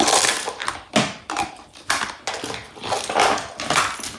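Hands rummaging through small plastic craft supplies: a string of short rustles with a few sharp clicks as plastic items and containers are picked up and set down.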